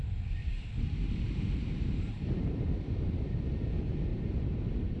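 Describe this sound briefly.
Airflow rushing over the camera microphone during paramotor flight, a heavy low rumble that swells and eases in gusts.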